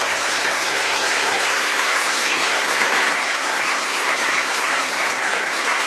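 Audience applauding, steady clapping from a full room of listeners.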